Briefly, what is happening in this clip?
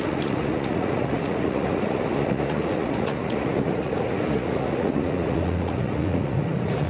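Steady running noise heard inside a JNR-built diesel railcar at speed: the diesel engine's drone mixed with wheels running on the rails, with faint scattered ticks from the track.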